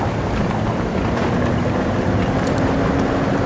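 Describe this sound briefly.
Wind buffeting the microphone while moving along a gravel road, over a steady rumble from the loose gravel surface.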